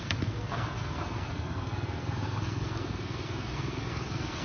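A motorcycle engine running steadily, its low hum swelling a little in the middle, with a few light clicks of plastic food containers being handled.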